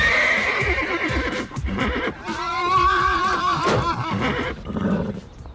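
A man whinnying like a horse: a first cry, then a long, quavering neigh that wobbles in pitch, fading out about four and a half seconds in.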